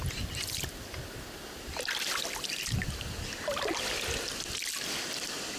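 Lake water sloshing and splashing around a person wading and pulling a gill net through the water by hand, with several small splashes and drips.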